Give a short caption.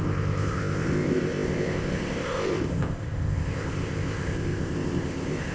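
1981 Honda CB650's air-cooled inline-four engine pulling away and accelerating.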